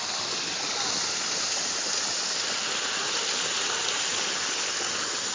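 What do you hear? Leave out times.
Steady rush of water pouring from a rock waterfall and splashing into a spring-fed swimming pool.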